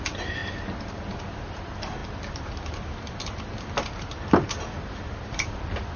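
Ratchet and socket on the cover bolts of a Yanmar 2GM20F raw-water pump: scattered light metallic clicks and clinks, with one sharper knock a little past halfway.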